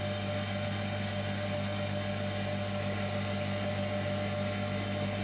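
Electric motor-driven water pump of the flow apparatus running steadily: a low hum with a thin higher whine over it, as it circulates water through the test pipe.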